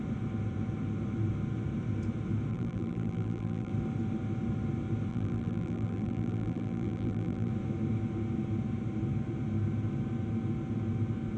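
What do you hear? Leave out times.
Jet airliner cabin noise during climb-out after takeoff: the steady rush of the engines and airflow, heard from a window seat, with a faint steady whine held at one pitch.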